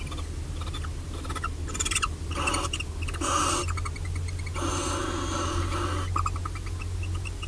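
Barn owls giving harsh rasping calls in the nest box during courtship: a few short bursts, then a longer one of about a second and a half about four and a half seconds in. A faint steady low hum runs underneath.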